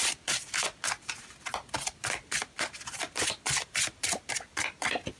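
A deck of oracle cards shuffled by hand: a quick run of short card snaps, about four a second, that stops just before the end.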